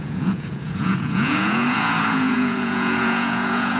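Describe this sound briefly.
Supercharged big-block 540 V8 running on alcohol with a 14-71 blower, revving hard in a mud truck.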